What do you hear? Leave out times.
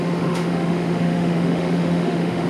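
Inside a Toronto Rocket subway car pulling out of a station: a steady low hum under the cabin noise, with a couple of sharp clicks as the train starts to move.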